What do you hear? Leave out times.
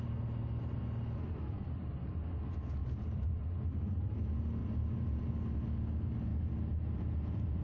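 Cummins diesel engine of a 2010 MCI D4500 highway coach running under way, heard from inside the passenger cabin as a steady drone over road and tyre noise.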